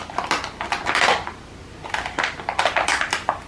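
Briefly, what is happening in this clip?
Plastic blister packaging crackling and clicking as fingers pick at and peel open a sealed mystery-figure pocket, in irregular short crackles with brief pauses between them.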